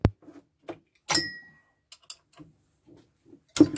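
Scattered metallic clicks and clanks as a spanner turns the camshaft of a Rover K-series twin-cam cylinder head, the cam lobes pushing down on the valves. One knock about a second in rings briefly, and the loudest cluster of clicks comes near the end.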